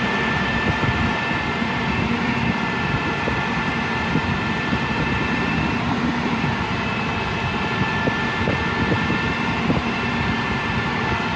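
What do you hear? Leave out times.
A bucket truck's 10.8-litre six-cylinder diesel engine running steadily to power the hydraulics while the aerial boom is raised, with several steady high whining tones over the engine.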